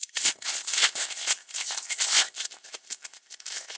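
Shiny foil trading-card pack wrapper (1997 Playoff 1st & 10 football) being torn open and crinkled by hand: a dense run of crackles, loudest a little over two seconds in, thinning out near the end.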